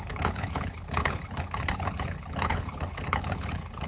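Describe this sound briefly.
Ford 302 V8 in an F-150 running on a cold start, heard at the exhaust.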